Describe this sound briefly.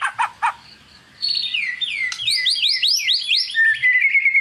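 White-rumped shama singing loudly in phrases with short pauses.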